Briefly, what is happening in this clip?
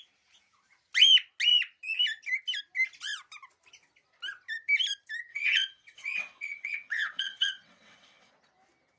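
Male cockatiel singing excitedly.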